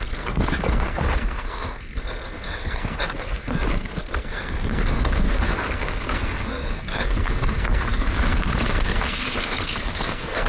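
Mountain bike being ridden down a rough technical trail: tyres over dirt and rock, with the chain and frame rattling in many short clicks and knocks. Wind buffets the microphone as a steady low rumble.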